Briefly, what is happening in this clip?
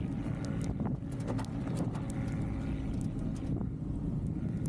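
A motor vehicle driving, its engine and road noise running steadily.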